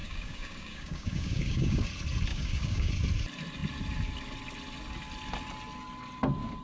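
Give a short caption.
Water sloshing and splashing in a boat's livewell stocked with live menhaden.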